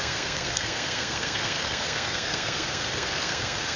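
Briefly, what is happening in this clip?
Steady rain falling under a tree canopy onto leaves, grass and a puddled dirt patch, with scattered louder single drops.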